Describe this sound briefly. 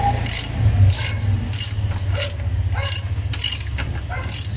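Ratchet wrench clicking in short runs as a mechanic works bolts loose on a truck's transmission.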